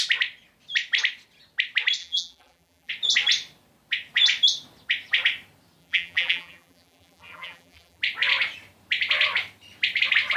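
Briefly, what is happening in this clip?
Several common quails calling, short sharp calls repeated again and again and overlapping one another with hardly a gap.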